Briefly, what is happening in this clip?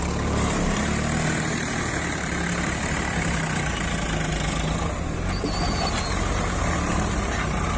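Swaraj tractors' diesel engines running steadily under load as they pull sand-levelling blades through loose sand.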